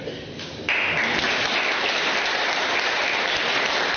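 Audience applauding: the clapping breaks out suddenly about a second in and carries on steadily.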